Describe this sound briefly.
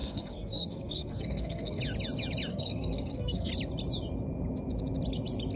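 Several small songbirds twittering and chirping continuously, with many quick calls overlapping.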